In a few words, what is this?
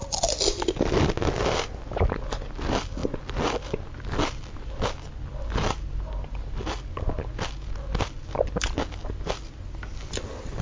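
eating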